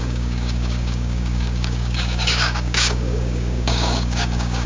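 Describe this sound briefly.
Steady low electrical mains hum, with a few faint brief scratches from an alligator clip being unclipped and handled on the bench.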